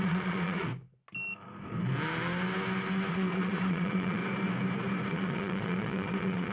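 Morphy Richards soup maker's blender motor running hard, blending chunky chicken and vegetable soup. It cuts out after about a second and a half, the soup maker gives a short beep, and the motor spins back up with a rising whine and runs steadily again.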